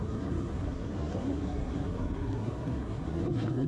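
A steady low engine drone with a faint constant hum.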